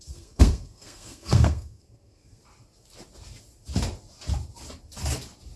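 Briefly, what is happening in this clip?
A string of about seven irregular knocks and clunks.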